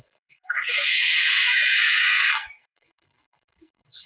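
A steady hiss of air drawn hard through a rebuildable vape atomizer for about two seconds, with its twisted 24-gauge coil firing at 50 watts, then cut off.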